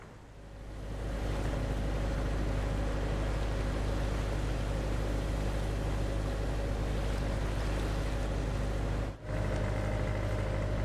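A sailboat's inboard engine running steadily while motoring, a low even hum. It fades in about half a second in and drops out for an instant about two seconds before the end.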